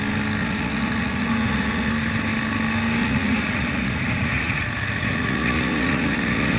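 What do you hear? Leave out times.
Enduro dirt bike engine running steadily under way.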